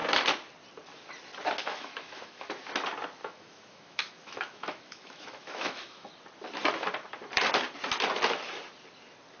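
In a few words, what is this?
paper bag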